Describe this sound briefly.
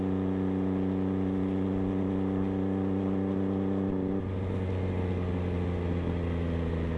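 MV Agusta Brutale 800 Dragster RR's three-cylinder engine through a QD aftermarket exhaust, running at steady, low revs while riding slowly.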